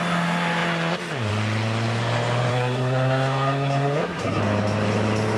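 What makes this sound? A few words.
race car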